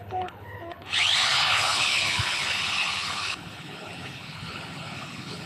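Toy quadcopter's motors and propellers spinning up about half a second in with a quickly rising whine, running loud for a couple of seconds, then dropping abruptly to a quieter steady buzz.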